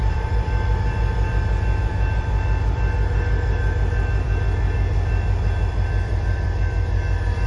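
CSX diesel locomotive 8052 passing slowly at close range, its engine a loud steady rumble with an even pulse, with several steady high tones above it.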